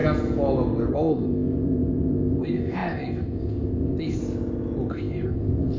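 Short snatches of a man's voice over a steady hum of several low tones.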